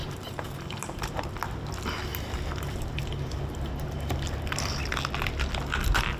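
Wet squelching and tearing of fish flesh as a mutton snapper's gills and guts are ripped out by hand: scattered small squishes and clicks, a little louder near the end, over a faint steady low hum.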